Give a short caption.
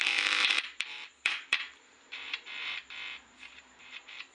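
Loudspeaker on a 6283 IC amplifier board wired in bridge mode, buzzing with mains hum as a screwdriver tip touches the amplifier's input. This is a hum test showing the bridged amplifier drives the speaker.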